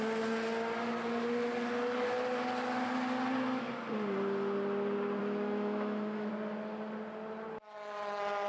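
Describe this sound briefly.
Austin Mini Cooper S Mk1's 1275 A-series four-cylinder engine running hard on track, its revs climbing and dropping with gear changes.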